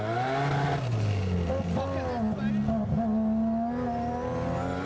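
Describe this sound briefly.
Turbocharged, bridgeport-ported 20B three-rotor rotary engine in a first-generation RX-7, heard from inside the cabin, pulling hard: its pitch climbs and drops back again and again as it runs up through the gears.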